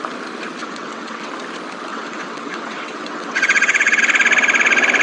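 An animal call: a rapid, evenly pulsed trill lasting about two seconds, starting a little past halfway, over faint outdoor background.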